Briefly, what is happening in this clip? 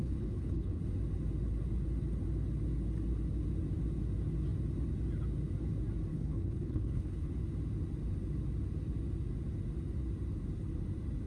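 Steady low rumble of engine and airflow noise heard inside a Boeing 737 cabin during descent, with a faint steady high whine over it.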